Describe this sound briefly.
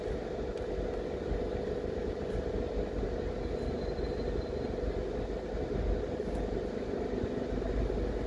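A car's engine and tyres at low driving speed: a steady low rumble with a faint hum.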